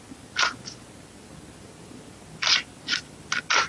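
Sharp plastic clicks from a reacher grabber's rotating claw head being worked by hand: one click under a second in, then a quick run of four near the end, the last the loudest.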